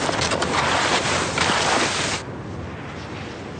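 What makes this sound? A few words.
skis on snow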